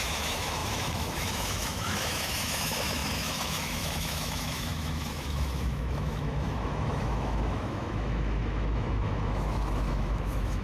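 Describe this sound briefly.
Wind buffeting the microphone over a steady rustle of dry fallen leaves as a WLToys RC buggy drives through the leaf litter.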